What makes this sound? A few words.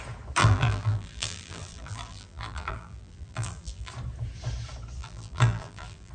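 cable handling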